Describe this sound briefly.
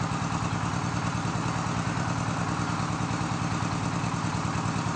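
A small engine idling steadily nearby, a low even hum with a fast regular pulse.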